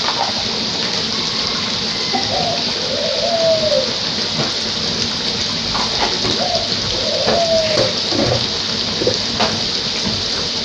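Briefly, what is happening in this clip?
Chili paste frying in oil in a black carbon-steel wok: a steady sizzle.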